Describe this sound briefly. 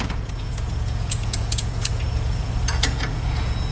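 Metal hand tools clinking and knocking on a Motobecane AV7 moped engine during disassembly: sharp, irregular clicks and clanks of wrench on nuts and studs.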